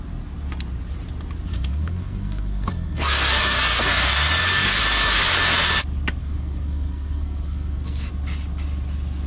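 An aerosol can of WD-40 sprayed in one hiss of about three seconds, starting abruptly with a whistle that rises in pitch and then holds, and cutting off sharply: penetrating oil going onto a stuck seat bolt. A low steady engine drone runs underneath.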